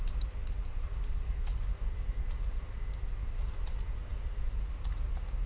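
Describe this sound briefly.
Computer keyboard keys clicking in scattered, irregular strokes and short runs as code is typed, over a low steady hum.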